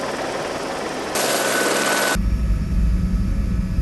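Eurocopter AS355F1 twin-engine helicopter running, its sound changing abruptly about one and a half seconds in and again about a second later. After the second change a loud, low, rapid rotor chop is heard from inside the cockpit.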